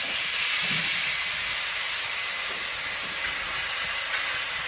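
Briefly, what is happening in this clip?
Steam hissing from NSWGR 36 class steam locomotive 3642, a 1926 Clyde Engineering engine, as it edges slowly in reverse.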